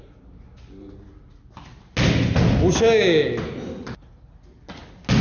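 A jokgu ball kicked hard twice, two sharp thuds about three seconds apart that echo in a large hall.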